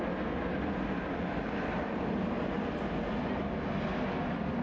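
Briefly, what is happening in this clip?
Airbus A380's four jet engines giving a loud, steady roar as the airliner passes overhead in a banking turn.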